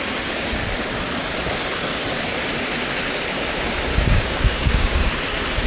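Mountain beck waterfall rushing steadily close by, with a few low bumps about four to five seconds in.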